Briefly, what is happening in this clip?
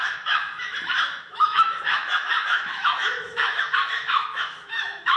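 Two pinschers, an adult and a puppy, barking at each other in rapid, nonstop bursts of angry yapping.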